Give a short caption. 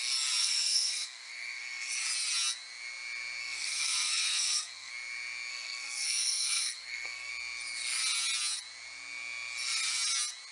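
Handheld rotary tool whining at high speed as its bit grinds a spiral oil groove into a small engine shaft, the worn-off original groove being re-cut. The whine dips and rises.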